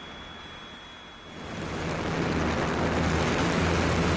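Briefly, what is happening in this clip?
Motor and propeller of an RC model Cessna heard from an onboard camera in flight. It starts throttled back, with a thin steady high whine, a low hum and air noise.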